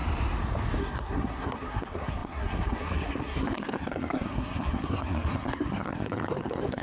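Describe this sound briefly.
Outdoor wind buffeting the microphone: a loud, heavy low rumble with many small clicks and pops scattered through it.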